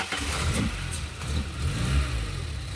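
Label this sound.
car engine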